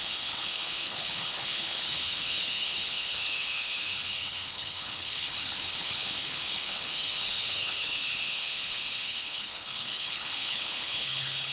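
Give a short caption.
Homemade wood mortising machine built around an old electric drill, running steadily as its bit cuts a mortise into a clamped block of wood. The drill motor's high whine sags in pitch several times under load and recovers.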